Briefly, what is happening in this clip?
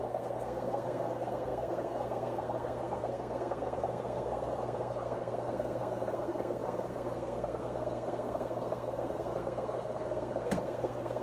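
Aquarium air pump humming steadily, with the continuous bubbling of air-driven sponge filters in the fish tanks.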